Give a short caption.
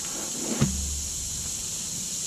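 Tar paper being handled and worked into place on a shingle roof.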